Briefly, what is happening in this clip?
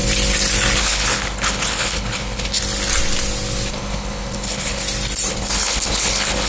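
Thattai (rice-flour crackers) deep-frying in hot oil in a kadai: a steady sizzle broken by a few sharp pops and clicks.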